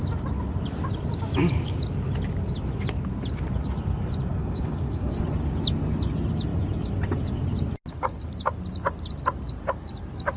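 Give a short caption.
A brood of newly hatched chicks peeping continuously.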